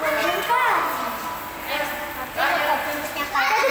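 Children's voices talking and calling out in short high-pitched bursts, three times, with no other sound standing out.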